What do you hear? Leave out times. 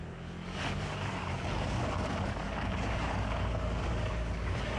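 A 2020 Toyota RAV4 TRD Off-Road's 2.5-litre four-cylinder engine running under load as the SUV climbs a loose dirt bank, its pitch shifting.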